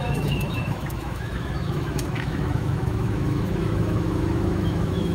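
A steady low rumble with scattered small clicks and scuffs from puppies wrestling a kitten on tiled paving. Brief faint high chirps come and go.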